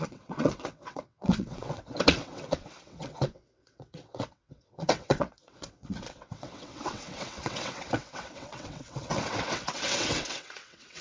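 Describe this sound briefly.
Cardboard box being unpacked by hand.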